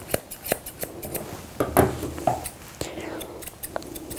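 Dog grooming scissors snipping the hair around a dog's foot: a series of quiet, irregularly spaced snips.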